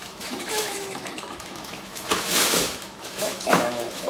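Plastic toy packaging rustling as it is handled and cut with scissors, in two short bursts, the longer a little past halfway and a brief one near the end, with a faint child's voice early on.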